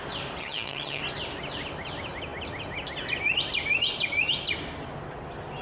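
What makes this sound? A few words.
bird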